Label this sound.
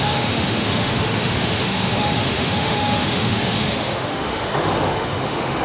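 factory machinery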